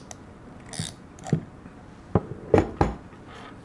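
Hand crimping tool working on a pin contact crimped onto a wire: a handful of separate sharp mechanical clicks and knocks, loudest about three seconds in, as the tool is worked and opened and the crimped pin comes out.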